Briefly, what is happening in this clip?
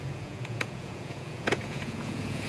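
Small scissors snipping and prying at the plastic wrap sealing a cardboard box, heard as a few scattered sharp clicks.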